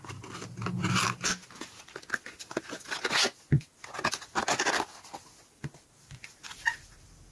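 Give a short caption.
Thin cardboard box of a toothpaste tube being opened by hand.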